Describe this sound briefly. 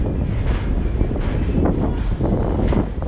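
Passenger train cars running along the track, heard close up from outside a car: a steady low rumble of wheels on rail with irregular knocks and clanks throughout.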